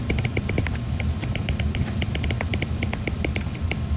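A stylus tapping and sliding on a tablet screen while handwriting an equation: faint, quick ticks, several a second, in an uneven rhythm.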